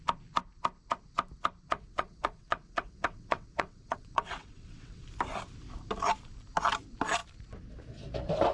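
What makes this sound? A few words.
knife chopping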